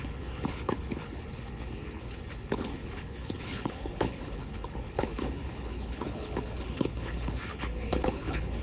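Tennis rally on a hard court: sharp pops of tennis balls struck by rackets and bouncing on the court, about eight in all, coming every second or so at an uneven pace.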